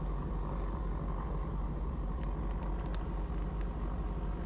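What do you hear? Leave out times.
Piper Twin Comanche's two four-cylinder Lycoming engines running at taxi power, heard from inside the cockpit.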